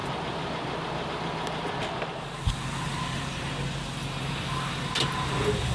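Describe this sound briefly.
Powered leveling jacks on a Grand Design Momentum fifth-wheel toy hauler running as they retract, a steady motor hum with a couple of sharp clicks.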